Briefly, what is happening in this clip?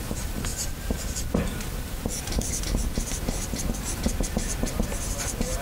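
Dry-erase marker writing on a whiteboard: a run of faint, short squeaky strokes.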